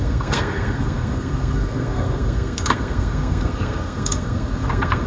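A few sharp, isolated clicks at a computer, over a faint steady hum; otherwise near silence.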